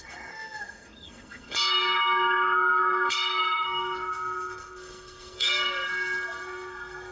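Large brass bell struck by its clapper on a pull cord, three strikes about one and a half, three and five and a half seconds in, each ringing on with a rich, steady tone and slowly fading.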